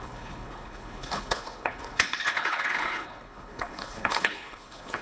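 Scissors snipping at the seal of a cardboard retail box: several sharp clicks, then a rasp lasting about a second. A few more clicks follow as the scissors are set down on the table and the box is handled.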